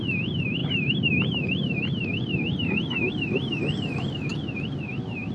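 Vehicle alarm sounding a fast rising-and-falling warble, about four cycles a second, over a low background rumble.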